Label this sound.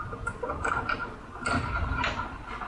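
plastic parts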